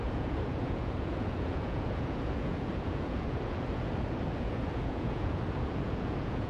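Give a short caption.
Bald River Falls, a waterfall about ninety feet high, pouring over rock ledges: a steady, even rushing of falling water with no change in level.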